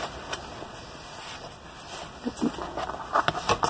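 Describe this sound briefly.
Stiff, cardboard-like pages of a large coloring book being turned and handled, giving scattered light taps and rustles.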